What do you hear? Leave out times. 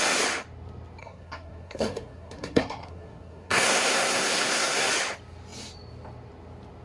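Electric mini food chopper run in three short bursts, its motor whirring as the blades chop carrot and potato pieces.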